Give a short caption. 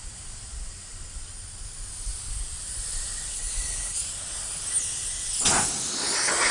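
Compressed-air blow gun hissing as it blows sanding dust off a car's trunk lid.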